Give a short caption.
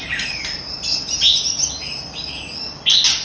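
Red-whiskered bulbul singing: a long run of quick chirping, warbling phrases with rising and falling notes, broken by a couple of brief pauses.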